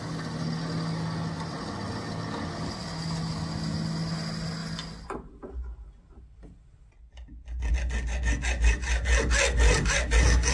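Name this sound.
lathe and file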